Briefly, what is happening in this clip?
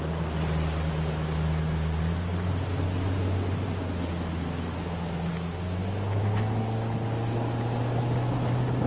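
Outboard motor on a rigid inflatable boat opening up from near idle.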